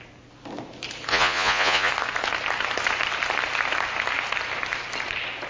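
A single sharp click of a cue striking the cue ball, then a tournament audience applauding the shot. The applause starts about a second later, runs for about four seconds and fades near the end.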